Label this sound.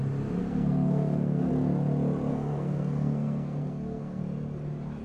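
vehicle engine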